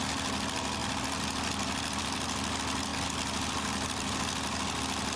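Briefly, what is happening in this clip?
Continental IV-1430 inverted V-12 aircraft engine running on a test stand.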